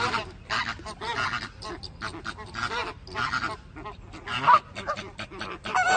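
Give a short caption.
A flock of flamingos and mallard ducks calling: a dense, unbroken run of short honks and quacks, several birds at once.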